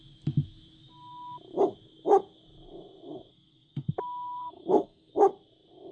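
Recorded dog barks played back one file after another: a short beep and then two barks, and about three seconds later another beep and two more barks, over a steady high whine. Short clicks fall in between.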